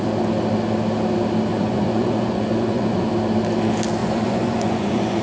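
A steady low machine hum with a constant low drone, with one faint tick about four seconds in.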